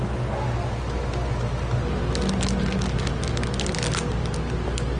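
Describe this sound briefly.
Light typing on a compact round-key keyboard.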